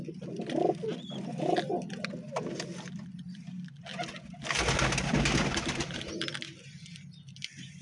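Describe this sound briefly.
Domestic pigeons cooing in a loft.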